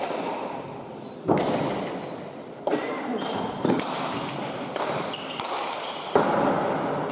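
Hand pelota rally: a hard pelota is struck by bare hands and smacks against the fronton walls and floor. There are several sharp cracks, one to two and a half seconds apart, the loudest about one and a half seconds in and near the end, each ringing out in the hall's echo.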